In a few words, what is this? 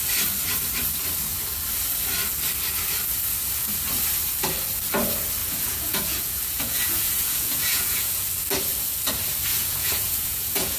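frying steak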